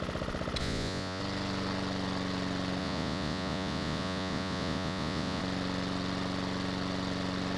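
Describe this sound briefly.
Honda petrol engine on a Hayter rotary lawnmower running at a steady speed.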